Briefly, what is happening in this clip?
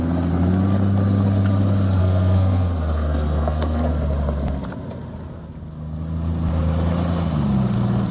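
Engines of off-road 4x4 trucks revving up and down again and again as they work through rough terrain.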